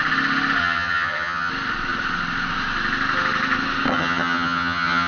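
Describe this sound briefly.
Jawa motorcycle's single-cylinder engine running at low speed in town traffic, heard from the rider's seat.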